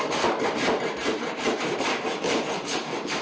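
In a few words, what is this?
hand plane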